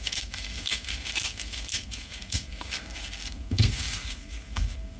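Thin ripstop polyester sail fabric crackling as it is pulled up off a glass cutting surface: about five crisp snaps in the first two and a half seconds. A soft thump follows near four seconds in, as a fabric weight bag is shifted.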